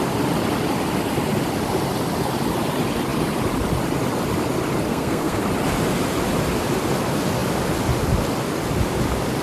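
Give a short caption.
A brook rushing and splashing over rocks in small rapids: a steady rush of water.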